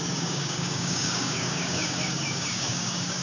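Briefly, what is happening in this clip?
Steady low hum of a running vehicle engine.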